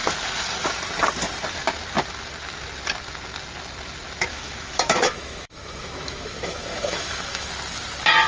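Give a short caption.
Chopped okra with spices sizzling in oil in a pan while a spatula stirs it, with scattered clicks and scrapes of the spatula against the pan.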